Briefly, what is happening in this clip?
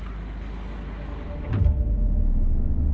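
Steady low rumble of a car driving, heard from inside the cabin.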